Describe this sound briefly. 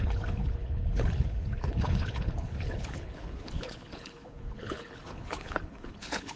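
Handling noise from a spinning rod and reel while a hooked crappie is reeled in and landed.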